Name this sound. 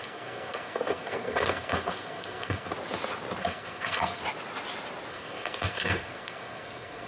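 electric screwdriver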